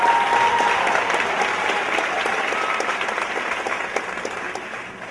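Theatre audience applauding the dancers' curtain call, with a few cheering voices near the start. The applause dies away toward the end.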